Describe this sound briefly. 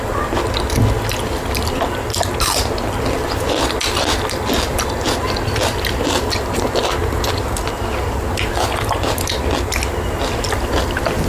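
A person eating close to the microphone: crunchy bites and chewing.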